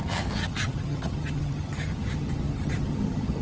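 Fingers rubbing and tapping on a Canon EOS Rebel SL2 (200D) camera body, picked up by the camera's own built-in microphones as handling noise. There are several short scratches in the first second and a half, then fewer, over a steady low hum.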